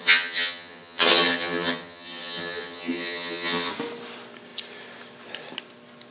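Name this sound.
hand tools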